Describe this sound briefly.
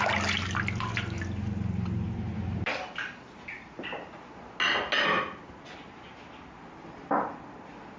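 Dishes washed by hand in a metal dishpan: water sloshing and splashing as a cloth scrubs an enamelware plate.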